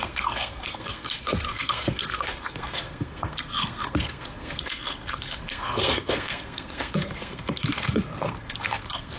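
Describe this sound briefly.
Close-up eating of pickled mud snails in brine: crunching and chewing of the small shells and flesh, with many sharp crackling clicks.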